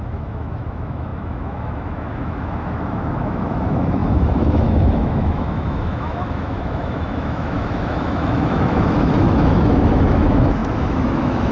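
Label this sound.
van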